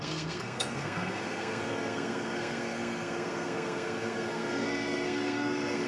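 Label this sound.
backhoe loader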